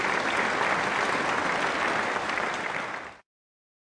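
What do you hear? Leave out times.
Crowd applauding.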